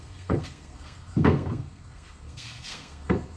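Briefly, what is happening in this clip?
Four dull knocks and thumps of someone moving about and handling things in a ski boat's cockpit.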